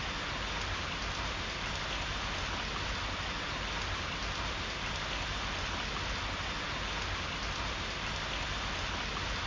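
Heavy rain pouring down steadily in an even hiss.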